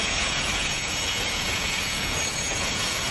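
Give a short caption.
Container freight train's flat wagons rolling steadily past, their steel wheels running on the rails.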